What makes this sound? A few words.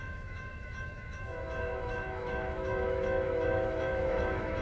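train horn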